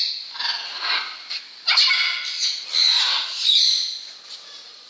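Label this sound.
macaw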